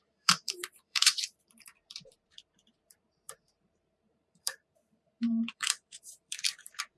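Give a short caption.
Small neodymium magnet balls clicking and snapping against each other as a chain of them is laid onto a model built of magnet balls. The clicks come in several quick clusters with pauses between.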